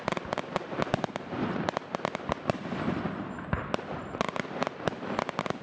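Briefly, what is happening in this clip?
Fireworks display: aerial shells bursting in quick succession amid dense crackling, the pops and bangs coming thick and fast with no let-up.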